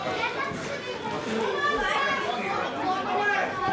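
Crowd shouting and calling out, many overlapping voices with children's voices among them, in a large hall.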